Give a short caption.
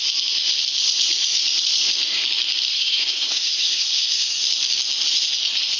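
Swiftlet lure call, the 'mother sound' played to draw edible-nest swiftlets into a bird house: a dense, unbroken, high-pitched chattering twitter of many swiftlet chirps.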